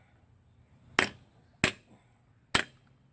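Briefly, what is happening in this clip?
Hammer driving knurled wheel studs into a brake drum.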